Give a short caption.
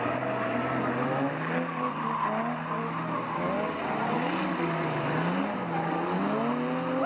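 Drift car spinning donuts: the engine revs up and down in repeated waves while the spinning rear tyres skid and squeal.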